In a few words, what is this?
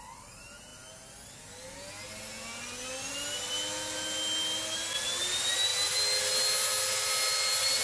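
electric motor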